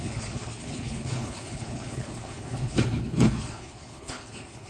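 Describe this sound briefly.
Steady low roar of a commercial wok range while yellow noodles fry in an iron wok.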